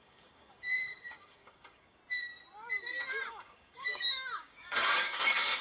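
Children shouting and squealing: high steady squeals about a second in and again a second or so later, then gliding cries, and a loud harsh burst of noise near the end.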